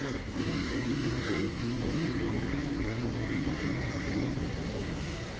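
KTM 890 Duke R's parallel-twin engine at full throttle in a hard acceleration. The revs climb and then drop sharply at each quickshifter upshift, several times in a row, and each climb is slower than the one before as the gears rise.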